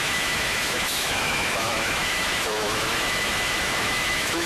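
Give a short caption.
Helicopter turbine and rotor noise heard at the open cabin door: a loud, steady rush with a thin high whine held throughout.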